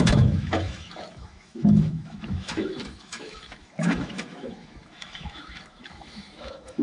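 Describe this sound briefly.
Water splashing and trickling beside a small boat as a hooked fish is brought to the surface. Several sharp knocks on the boat come later on.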